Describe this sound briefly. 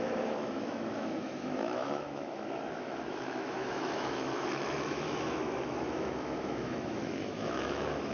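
Speedway bikes racing on a dirt oval, their single-cylinder 500 cc methanol-burning engines running hard, the pitch rising and falling as the riders power through the turns and down the straights.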